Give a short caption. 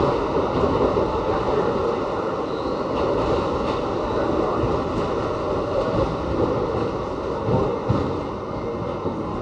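R68 subway car running through a tunnel, heard from inside the car: a steady, loud rumble and rattle of the wheels on the track.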